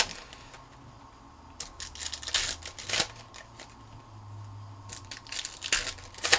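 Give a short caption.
Foil trading-card pack wrappers being torn open and crinkled by hand.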